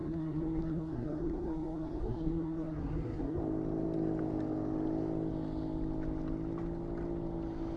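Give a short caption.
Boat engine idling steadily, an even low drone that holds the same pitch throughout.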